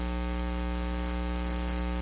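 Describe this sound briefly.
Steady electrical mains hum: a low hum with a buzz of many even overtones over a constant hiss, unchanging throughout, with no other sound.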